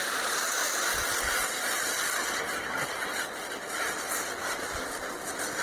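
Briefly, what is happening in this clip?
Large 70 cm Diwali ground spinner (chakri) firework whirling fast on the ground: a steady hissing whoosh of burning composition and spraying sparks, with a few crackles.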